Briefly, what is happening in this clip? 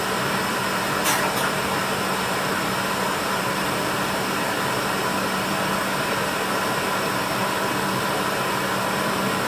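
Tteokbokki sauce boiling in a wide pan under a steady fan-like hum and hiss.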